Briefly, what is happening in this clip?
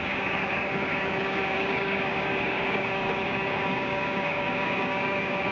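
1997 International 8200 truck's diesel engine idling steadily.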